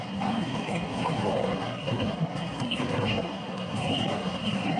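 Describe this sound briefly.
Sany SY50U mini excavator's diesel engine running steadily under digging load, with creaks and short squeaks from the moving arm and a few sharp knocks of the bucket.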